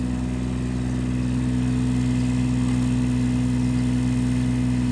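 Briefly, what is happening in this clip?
Kubota KX41 mini excavator's diesel engine running steadily while the machine swings and works its boom.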